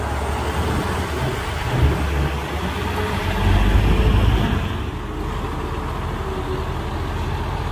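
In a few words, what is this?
diesel engine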